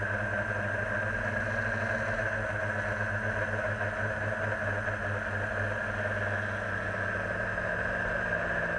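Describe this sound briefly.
Drone's electric motors and propellers buzzing steadily in flight, a high whine over lower tones that dip and come back up several times.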